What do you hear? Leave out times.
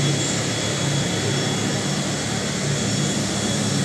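Steady, loud mechanical drone with hiss, heaviest in the low range, with faint steady whistling tones above it.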